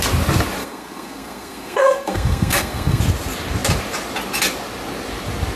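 Clicks and knocks as a rice cooker is handled, plugged into the mains and set down for testing. A short, rising squeal comes a little after one and a half seconds in.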